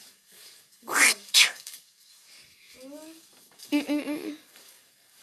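A young child's voice making playful non-word noises: two sharp breathy hisses about one and one and a half seconds in, then a few short pitched squeals a little past the middle.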